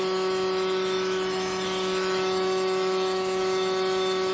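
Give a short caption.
Steady electrical hum from an induction melting furnace's power supply cabinet, a low drone with a stack of even overtones that holds unchanged throughout.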